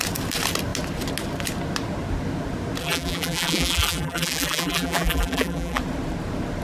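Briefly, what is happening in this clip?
Small plastic bags of round diamond-painting drills crinkling and rustling as they are picked up, sorted and held up, with scattered sharp crackles.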